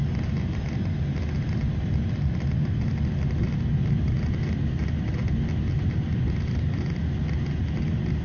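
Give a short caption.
Cabin noise of a Cessna 208 Caravan's Pratt & Whitney PT6A turboprop engine and propeller, heard from inside the cabin as the aircraft rolls along the airstrip. The noise is loud and steady and strongest in the low range.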